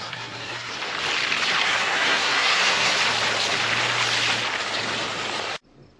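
Tyre and wind noise of a Toyota Tacoma rolling along a dirt logging road, picked up by a camera mounted outside beside the front wheel, over a steady low engine hum. It grows louder about half a second in and cuts off suddenly near the end.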